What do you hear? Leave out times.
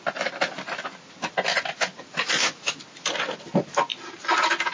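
Hand assembly of 3D-printed PLA plastic parts with metal screws: irregular clicks, taps and short scraping sounds as the plastic pieces, knurled thumbscrews and bolts are handled and fitted together.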